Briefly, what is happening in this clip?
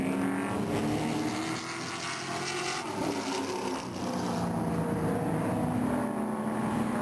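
Several race cars' engines running on a circuit, revving up and down through the gears in overlapping, rising and falling pitches.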